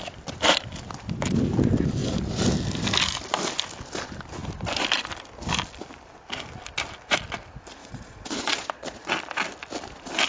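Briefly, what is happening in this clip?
Irregular crunching and crackling as a large orange PVC sewer pipe is worked down over a smaller drain outlet standing in a gravel bed: plastic scraping on plastic and gravel shifting underfoot.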